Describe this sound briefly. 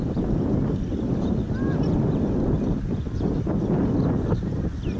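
Wind buffeting the camera microphone, a loud, uneven rumble.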